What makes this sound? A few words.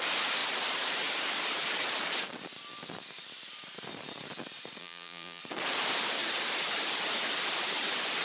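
marble cutter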